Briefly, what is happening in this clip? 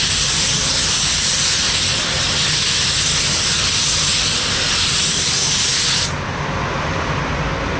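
Compressed air hissing from a paint spray gun.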